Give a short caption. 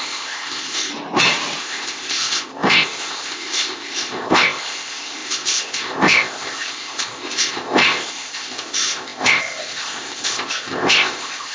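Heavy forging machinery.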